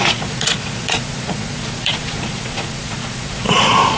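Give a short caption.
Handling noise as a paper-backed sanding strip is fitted under the clamp on a drum sander's drum: paper rustling and about five sharp clicks.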